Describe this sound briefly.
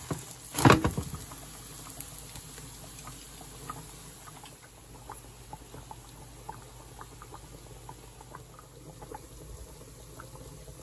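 Korean pancake batter frying in a hot pan.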